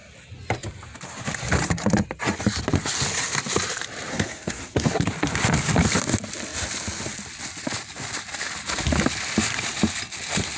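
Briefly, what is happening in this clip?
Bubble-wrap packaging crinkling and crackling as a new water pump is unwrapped from its box.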